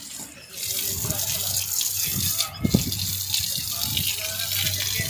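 Water from a hose spraying onto a cow's hide, a steady hiss that starts about half a second in, with a low steady hum underneath.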